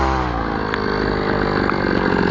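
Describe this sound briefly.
Small engine of a backpack motorized sprayer running steadily while it mists pesticide.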